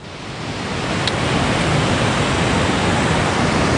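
Fast white water of the Sunwapta River rapids and falls rushing. It makes a loud, even hiss that swells over the first second and a half and then holds steady.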